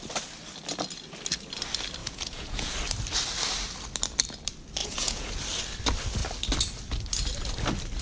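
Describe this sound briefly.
A tree climber scuffing and scraping against cottonwood bark while working up the trunk: irregular scrapes, crackles and sharp clicks of hands, boots and rope on the bark, over a low rumble of camera handling.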